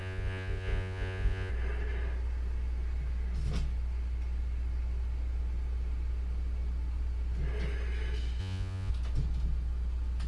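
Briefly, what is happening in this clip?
A hand iron working over a quilt block on an ironing board.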